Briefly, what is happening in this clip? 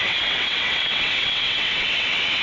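Handheld concrete saw cutting into a concrete slab: the motor and blade run continuously with a high whine that sags in pitch a few times as the blade loads in the cut.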